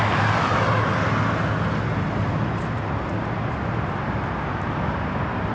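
Steady road traffic noise with a low rumble, a little louder for the first second or so.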